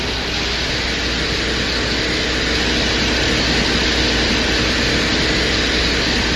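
Drilling sound presented as a Soviet Venera lander's soil drill boring into the surface of Venus: a steady, even mechanical noise over a constant low hum, easing off near the end.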